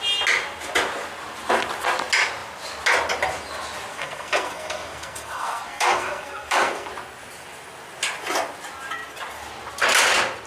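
Sheet-metal front cover of an Activa gas geyser clanking and knocking as it is lifted off and handled, a string of sharp metallic knocks with scraping between them. The loudest clatter comes about ten seconds in.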